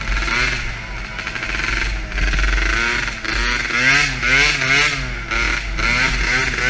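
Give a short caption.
The small engine of a DRR 50 youth quad revs up and down over and over as the throttle is opened and closed around the track. It is heard close up from the rider's helmet, with wind buffeting rumbling on the microphone.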